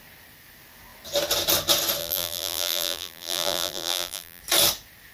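Close handling noise: irregular scratchy rustling and small clicks for a few seconds, ending in one sharper click.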